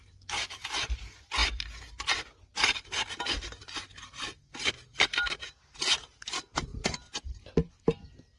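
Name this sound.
digging tool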